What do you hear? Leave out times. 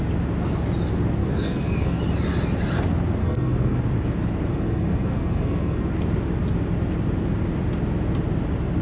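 Semi truck's diesel engine idling steadily.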